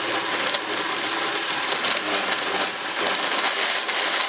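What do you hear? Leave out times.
Makita XGT PB002G 40V brushless portable bandsaw running at a low speed setting, its blade cutting steadily through a metal miter-saw support.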